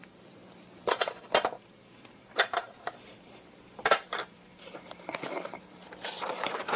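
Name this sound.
flip chart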